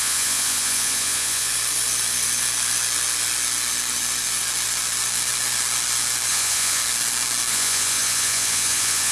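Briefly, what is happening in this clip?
Rotary spark gap firing continuously, a steady hiss of rapid sparks over the whir of the brushless AC blower motor that spins it, with a steady low electrical hum underneath.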